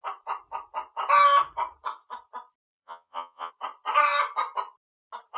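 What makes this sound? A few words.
chicken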